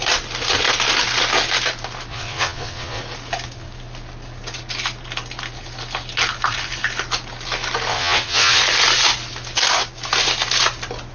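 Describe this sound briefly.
Thin double-sided adhesive tape film being peeled off an aluminum build plate and crumpled up in the hands, in irregular bursts of crackling and tearing.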